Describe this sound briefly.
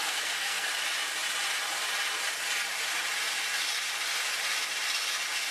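Pressure sandblaster blasting abrasive through its hose nozzle onto a steel moped frame.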